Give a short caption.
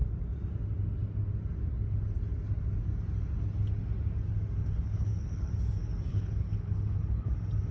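Steady low rumble of heavy diesel machinery.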